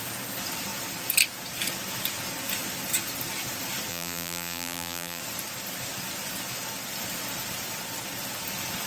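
Ground beef and diced onion sizzling in oil in a nonstick frying pan: a steady hiss with scattered pops and crackles, the sharpest one nearly one and a half seconds in.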